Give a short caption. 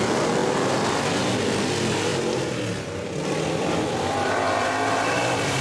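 Several racing riding lawn mowers' engines running hard together, their pitch rising and falling as the mowers pass close by and accelerate out of the turns.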